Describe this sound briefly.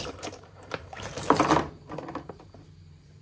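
Water sloshing and pouring as a cup of water is tipped over and lifted out of a plastic basin of water.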